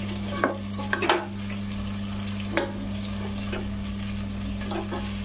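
A wooden spatula stirring and scraping onion-tomato masala frying in a stainless steel pot, with irregular sharp knocks against the pot and a steady sizzle. A steady low hum runs underneath.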